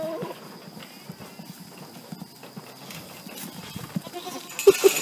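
Goats playing with a large inflatable ball. A short goat call comes at the start, then soft shuffling, and a couple of loud short sounds near the end.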